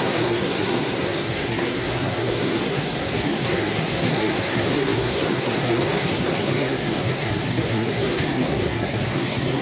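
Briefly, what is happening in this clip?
Märklin H0 model train, a BR 23 steam locomotive pulling wagons, running steadily along the track: an even whir of the motor and rolling wheels on the rails.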